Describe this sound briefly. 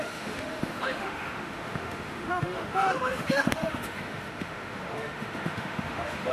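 Players' voices calling and shouting across a small-sided football pitch, with now and then the sharp thud of the ball being kicked.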